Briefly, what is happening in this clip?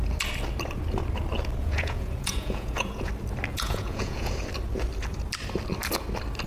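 Close-miked chewing of juicy, chili-salted citrus fruit.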